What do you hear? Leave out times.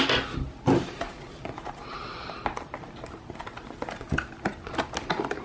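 Small hard plastic toy crystals clicking and tapping against each other and the fingers, a handful of separate sharp clicks.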